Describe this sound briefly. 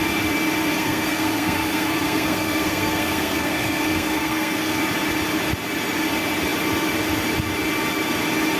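Diesel engine and drivetrain of a SANY motor grader running steadily as the grader drives along a road, with a steady whine over the engine note.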